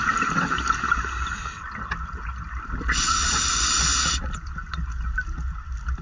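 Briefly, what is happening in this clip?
Scuba diver breathing underwater through a regulator.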